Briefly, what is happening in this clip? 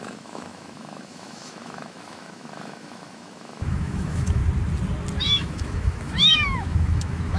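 A kitten mewing.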